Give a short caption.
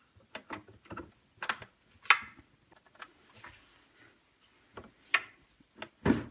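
Irregular clicks, taps and knocks of stand-mixer parts being handled and fitted back together, a few with a short metallic ring.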